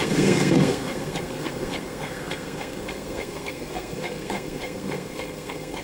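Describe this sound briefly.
Mechanical alarm clock ticking faintly.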